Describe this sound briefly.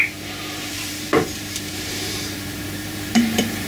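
A plastic oil bottle with a screw cap handled beside glass flasks: a few light clicks and taps.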